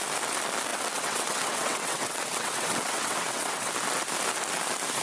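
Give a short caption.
Heavy rain pouring onto a paved street and sidewalk: a loud, steady, dense hiss.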